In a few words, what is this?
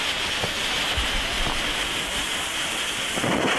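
firework fountain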